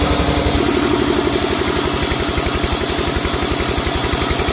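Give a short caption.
Sawmill band saw running with a steady, loud mechanical drone as timber is fed through the blade.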